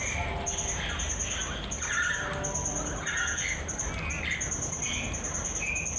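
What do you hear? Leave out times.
Lovebirds chattering and squawking in a dense, shrill chorus over a steady low hum.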